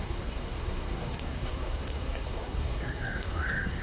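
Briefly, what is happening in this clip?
Small birds chirping in two short bursts over a steady low rumble, with scattered clicks.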